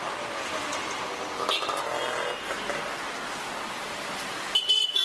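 Road traffic passing, with engine tones sliding as vehicles go by. A vehicle horn toots briefly near the end.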